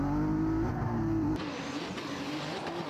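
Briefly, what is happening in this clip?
The 3.8-litre twin-turbo V6 of a Hyundai Genesis Coupe drift car, revving up and down constantly on the throttle while its tyres squeal in a drift.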